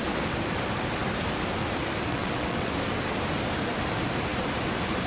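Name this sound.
rapids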